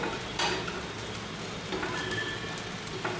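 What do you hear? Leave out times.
Spatula scraping and tapping against a nonstick tawa as a pearl millet dosa is loosened and flipped.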